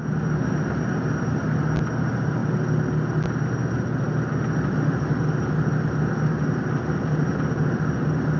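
High-speed catamaran ferry running at speed, heard inside the passenger cabin: a steady low engine hum under an even rushing noise.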